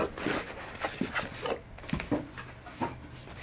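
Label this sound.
bag handling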